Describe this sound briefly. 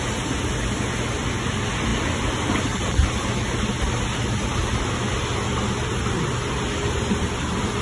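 Steady wind noise: an even hiss with an unsteady low rumble on the microphone.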